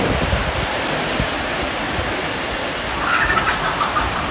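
Steady rushing noise, even and unbroken, with low rumbles underneath. From about three seconds in, a bird calls repeatedly over it.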